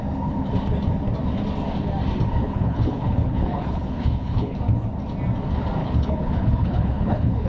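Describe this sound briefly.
Singapore MRT train running on an elevated track, heard from inside the carriage: a steady rumble of wheels and car body.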